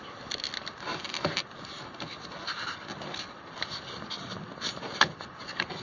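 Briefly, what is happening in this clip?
Handling noise from a hand working a plastic window motor assembly inside a car door: irregular small clicks, taps and rustling.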